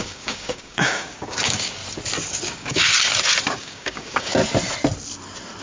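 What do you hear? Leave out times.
A sheet of paper being handled: rustling and sliding in irregular bursts, with a few light taps.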